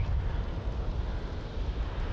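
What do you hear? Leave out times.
Wind buffeting the microphone of a camera on a moving bicycle, a gusty low rumble throughout.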